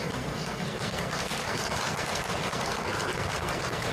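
Crowd applauding: a steady patter of many hands clapping at once.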